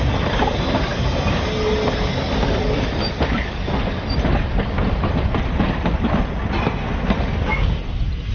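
Hunslet steam tank locomotive Y542 running with its passenger train: a steady low rumble with many irregular clanks and clacks from the running gear and wheels on the track.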